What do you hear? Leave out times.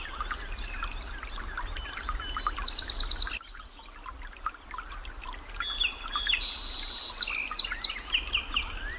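A looped recording of birdsong: many small birds chirping and trilling over a faint steady hiss.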